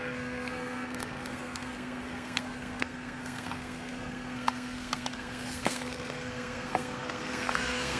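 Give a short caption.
Outdoor roadside noise, traffic-like, with a steady low hum and scattered sharp clicks and knocks. The background changes abruptly a few times.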